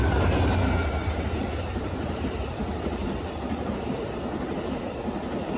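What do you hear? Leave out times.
Amtrak passenger train with a GE Genesis diesel locomotive approaching, its rumble building.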